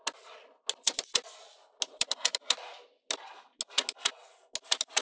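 Small magnetic balls clicking as they snap onto one another, in quick runs of four or five sharp clicks about once a second, with a softer rattle of balls shifting between the runs.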